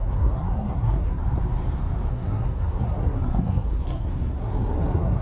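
Steady wind rumble on a bike-mounted GoPro's microphone while cycling, mixed with traffic noise from the adjacent highway.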